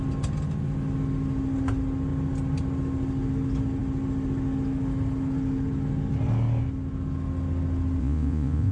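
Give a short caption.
Combine harvester's diesel engine running steadily, with a constant droning tone over a low, uneven rumble and a few faint clicks.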